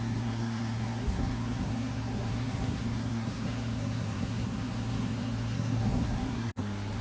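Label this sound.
outboard motor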